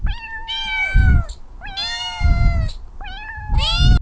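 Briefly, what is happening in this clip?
A kitten meowing, about six high-pitched meows in quick succession, each bending in pitch.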